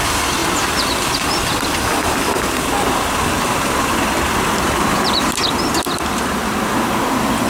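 Steady outdoor background rumble with a few short, high bird chirps, three sharp ones close together a little past the middle.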